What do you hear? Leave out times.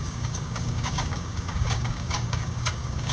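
Chickens scratching and pecking in dry leaf litter.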